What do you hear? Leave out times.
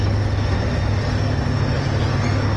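Diesel-hauled passenger coaches rolling in and braking at a station platform.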